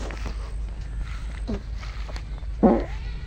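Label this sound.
animal call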